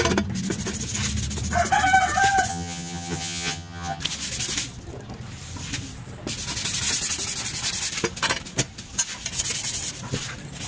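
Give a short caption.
Abrasive sanding on parts of a mountain bike under restoration: continuous rubbing in long stretches with short breaks.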